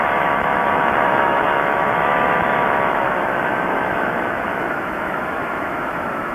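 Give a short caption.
Quicksilver ultralight's engine running steadily in flight, with wind rush over the airframe.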